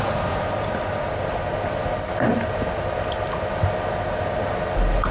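A few faint clicks and soft taps from stainless steel tongs as grilled sausages are lifted from a metal bowl and laid into bread rolls. The clearest click comes about halfway through.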